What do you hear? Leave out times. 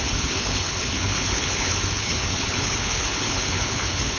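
Fire burning on a house deck where a barbecue has caught: a steady loud hissing rush.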